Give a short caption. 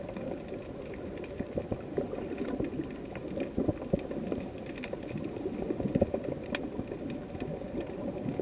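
Muffled underwater ambience recorded through a GoPro's waterproof housing: a low, steady wash sprinkled with small, irregular clicks and crackles.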